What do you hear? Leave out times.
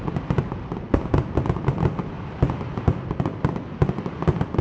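Fireworks display.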